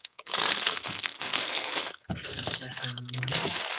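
Clear plastic packaging bags crinkling and rustling as bagged plush toys are handled and lifted out of a cardboard shipping box, with a brief break about two seconds in.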